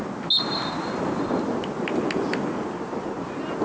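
Open-air ambience of a playing field: a steady low background rumble, with one short, sharp high-pitched sound about half a second in, a few faint ticks, and a brief pitched call near the end.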